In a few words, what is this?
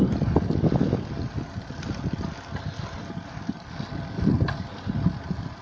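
wind noise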